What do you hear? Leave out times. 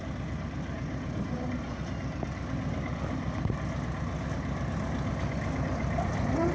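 Miniature park train's locomotive engine running as the train approaches along its track, growing steadily louder.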